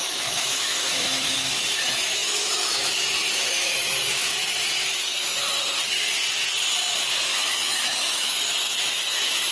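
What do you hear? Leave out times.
Electric angle grinder with a cup-wheel attachment running steadily with a high whine, working against a steel scissor blade clamped in a vise.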